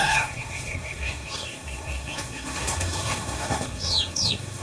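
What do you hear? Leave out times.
Birds calling.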